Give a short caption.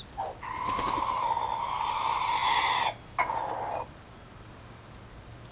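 A chick peeps in short, high, repeated cheeps.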